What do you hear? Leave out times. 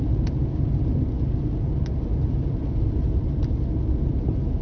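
Steady low rumble of engine and tyre noise inside a vehicle's cab at highway speed.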